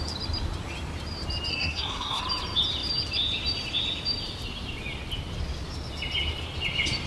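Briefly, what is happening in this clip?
Birds chirping and singing in quick, repeated short notes throughout.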